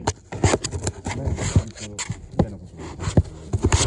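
A black Labrador puppy moving about inside a cardboard box, its claws and body scratching and bumping against the cardboard: a string of irregular knocks and scrapes.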